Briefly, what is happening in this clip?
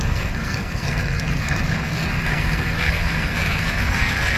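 Wind rushing over the microphone.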